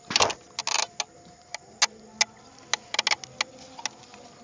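Plastic wall clock being handled and gripped by its rim: irregular sharp clicks and knocks of plastic with brief rustles, not a steady ticking.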